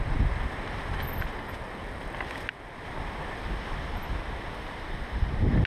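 Wind buffeting the microphone of a bike-mounted action camera, with the rumble of mountain-bike tyres rolling over a dirt trail. Two sharp rattling knocks, about two and a half seconds in and again near the end, as the bike jolts over bumps.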